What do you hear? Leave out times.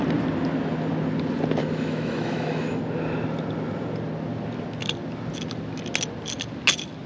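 Road traffic passing on a nearby road, a steady rush with a low hum that slowly fades away.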